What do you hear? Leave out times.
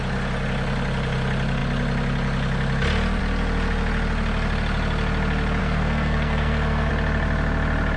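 John Deere 3320 compact tractor's three-cylinder diesel engine running steadily.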